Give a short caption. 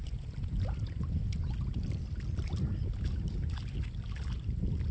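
Wind buffeting the microphone in a steady low rumble, with small waves lapping against the stones at the water's edge in irregular small splashes.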